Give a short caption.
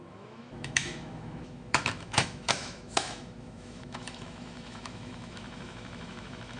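Sharp mechanical clicks of the keys and switches on a Sony Walkman cassette recorder being pressed.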